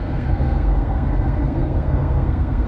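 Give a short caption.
Steady traffic rumble of cars, vans and a bus with tyre hiss on a rain-soaked road.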